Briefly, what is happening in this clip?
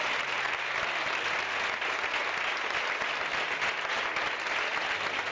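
Audience applauding, a dense, steady clapping from a crowd in a hall, greeting a candidate just named.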